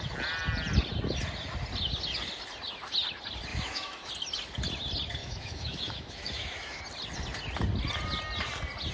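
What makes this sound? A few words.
sheep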